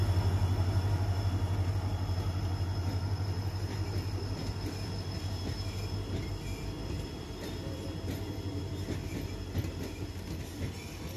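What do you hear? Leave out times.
Indian Railways diesel locomotive approaching and passing with its engine rumbling.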